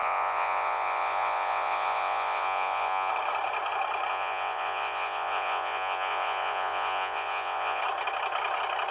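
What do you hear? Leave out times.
H0 model train running past at close range: the DR class 106 diesel shunter and express coaches, with a steady running rattle from the wheels on the track and the motor.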